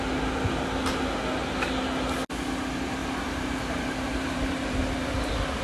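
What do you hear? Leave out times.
Small electric fan running with a steady hum, under a few short knocks of a knife and pancake wedges on a wooden cutting board.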